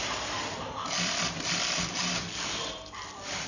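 High-head industrial wig sewing machine stitching a wig cap held on a dome head. It runs in short bursts that stop and start every second or so as the cap is turned under the needle.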